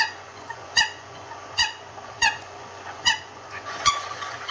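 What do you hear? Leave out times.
American coots calling.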